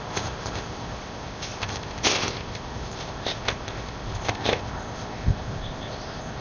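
Metal hand trowel digging into stony, rubble-filled soil: a series of short scrapes and knocks, the loudest a little over two seconds in.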